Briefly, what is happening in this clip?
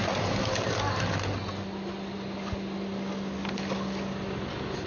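Metal tongs clinking and scraping against a wire grill rack and steel tray as a grilled lobster is turned, over a steady low hum.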